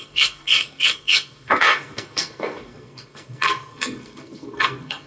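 Kitchen work at a counter: quick scraping or rubbing strokes, about three a second, then one louder stroke about two seconds in, followed by scattered lighter scrapes and clicks.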